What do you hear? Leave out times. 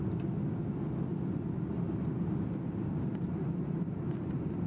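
Steady low cabin rumble of an Airbus A330-300's Rolls-Royce Trent 700 engines at taxi power, heard from inside the cabin over the wing.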